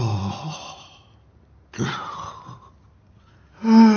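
A man's sighs: one falling sigh at the start, a breathier sound about two seconds in, and a louder falling sigh or groan near the end.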